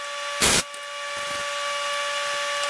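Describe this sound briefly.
MIG welder arc on mild steel.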